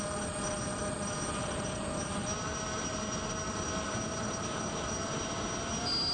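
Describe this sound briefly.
Brushless motors and propellers of an FPV quadcopter, the Nighthawk 280, whining steadily over a rushing noise, as picked up by the onboard camera.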